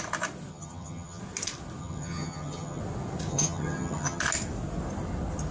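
Small plastic spring clamps clicking and snapping as they are handled and clipped onto a phone's freshly glued back cover to hold it while the adhesive sets; a handful of sharp clicks, the loudest a little before four and a half seconds in.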